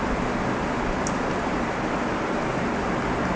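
Steady faint hiss of background noise from the recording, room tone with no distinct event.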